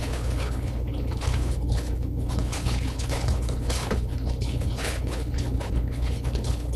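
Packaging crinkling and rustling in irregular bursts as a kitchen utensil is unwrapped, over a steady low hum.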